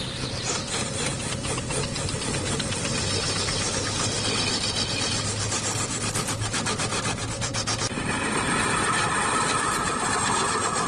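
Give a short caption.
A turning tool cutting into a large piece of wood spinning on a lathe: a loud, steady rasping full of rapid ticks.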